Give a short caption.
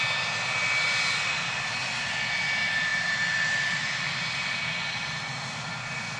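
F-104 Starfighter's J79 turbojet running at taxi power: a steady rushing jet noise with a high whine.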